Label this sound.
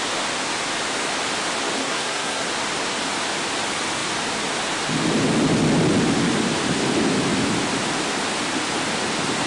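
thunderstorm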